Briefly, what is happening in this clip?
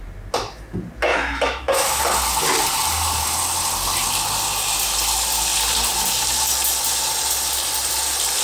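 Barber sink's hand spray hose running steadily as shampoo lather is rinsed from a head into the basin.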